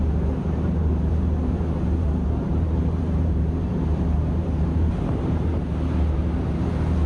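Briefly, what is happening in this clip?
The launch MV Green Line-2 running through a storm: a steady low engine hum under a continuous rush of wind and churning, breaking water from the wake and waves, with wind buffeting the microphone.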